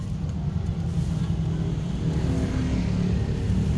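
Low, steady engine rumble of a motor vehicle running close by, growing a little louder toward the end.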